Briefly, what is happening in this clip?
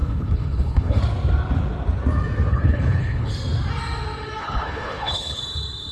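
A basketball bouncing repeatedly on a hardwood gym floor during live play, with voices in the large gym hall.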